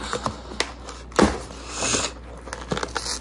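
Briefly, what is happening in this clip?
Tight product packaging being worked open by hand.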